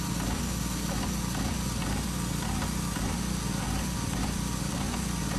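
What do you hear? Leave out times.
Airless line-striping machine running steadily as it paints a road line: its small engine and paint pump with a fast, even pulse, under a steady hiss of paint spraying from the nozzle.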